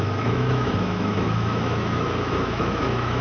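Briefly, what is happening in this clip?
A 100cc scooter engine is started on its electric starter and runs at idle, powered by a newly fitted 12 V flooded lead-acid battery: the battery is cranking it fine.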